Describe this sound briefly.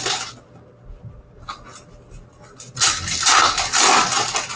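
Foil trading-card pack wrappers being torn open and crinkled by hand.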